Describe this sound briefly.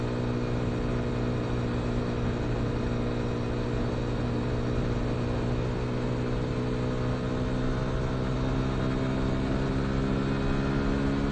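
Dayun Flasher 200 motorcycle engine running under way, its note climbing slowly and steadily as the bike gathers speed, over a constant rushing noise.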